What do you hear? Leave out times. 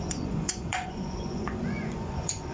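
A fork and serving spoon clink against a glass bowl in irregular sharp, ringing knocks, more than a dozen of them, as soft boiled cassava is broken up and mashed in the bowl.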